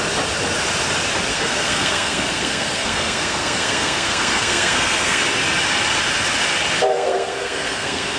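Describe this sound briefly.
A steam-hauled heritage passenger train running, a loud steady rumble of wheels on rails with clickety-clack.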